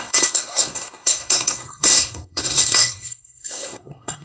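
Metal spoons clinking and clattering against dishes and glass in a quick, irregular run, loudest about two seconds in, then a few fainter clinks.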